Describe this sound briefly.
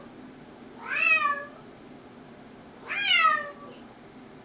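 A cat meowing over and over while play-wrestling with another cat.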